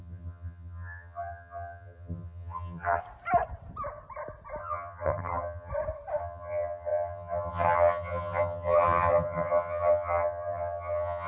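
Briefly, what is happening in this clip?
Young foxhounds baying in full cry as they run a chase, several voices overlapping in a quick, regular rhythm.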